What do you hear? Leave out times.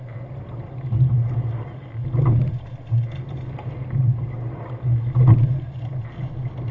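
Rowing eight under way at a steady rhythm.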